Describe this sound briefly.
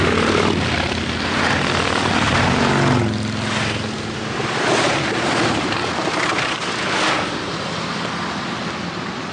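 A stream of motorcycles, mostly Harley-Davidson V-twins, riding past one after another. The engines run and rev, their pitch rising and falling as each bike comes by.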